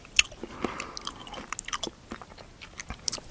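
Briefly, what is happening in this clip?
A person eating close to the microphone: irregular chewing, biting and crunching mixed with slurps.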